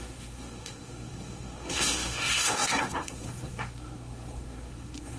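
BIC Round Stic ballpoint pen and hand moving on paper: a brief scratchy rustle about two seconds in, then faint pen strokes over a low steady hum.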